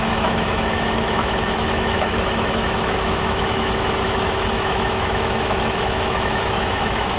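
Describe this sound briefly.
Heavy diesel engine idling steadily.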